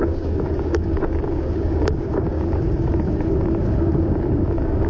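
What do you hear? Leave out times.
Wind and road noise on a bike-mounted camera while cycling, a steady loud rumble.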